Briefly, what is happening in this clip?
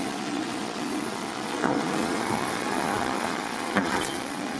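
Wheel loader's diesel engine running and revving up and down as it works snow.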